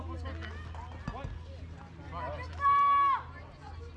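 Spectators talking at a youth baseball game. About three seconds in, one voice lets out a loud, drawn-out call that holds one pitch for about half a second and then drops off. A low steady hum runs underneath.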